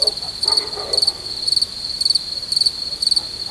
Carrapichana - Night ambiance Crickets Dogs Church
Night ambience recorded in Carrapichana (Celorico da Beira) with a tascam DR40. Crickets, dogs barking, curch bell. I believe that are crickets, please correct me if i'm wrong.
ambiance, barking, background, ambient, night, dogs, field-recording, ambience, celorico-da-beira, carrapichana, church, bell, portugal